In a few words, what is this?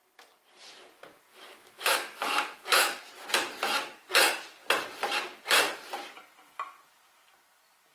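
hand plane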